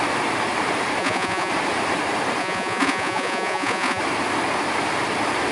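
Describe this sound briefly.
A steady, even rushing noise, like running water.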